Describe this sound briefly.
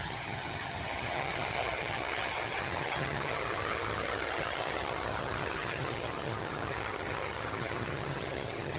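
Rushing water of a rocky waterfall cascade, a steady hiss that slowly grows fainter.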